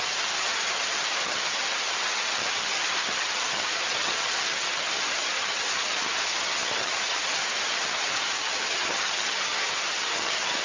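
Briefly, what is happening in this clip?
A 6-inch spark gap Tesla coil, powered by two 12,000 V 60 mA transformers, running continuously, its purple streamers arcing off the breakout point atop the toroid. A loud, dense, steady crackling hiss of sparks with no breaks.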